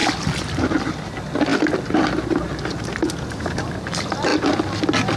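Hand splashing and rummaging in water in a plastic bucket, with a string of short sharp splashes and knocks.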